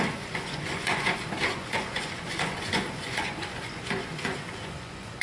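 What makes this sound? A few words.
stirring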